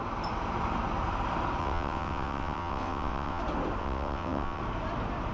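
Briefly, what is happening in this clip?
Recovery truck's engine running steadily while its hydraulic crane lowers a wrecked banger car, a continuous mechanical drone with a low rumble.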